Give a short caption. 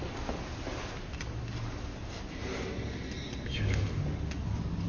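Footsteps on a hard lobby floor over a steady low hum.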